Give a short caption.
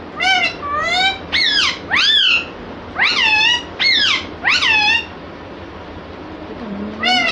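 Indian ringneck parakeet calling in a string of short, high calls that rise and fall in pitch, mostly in pairs.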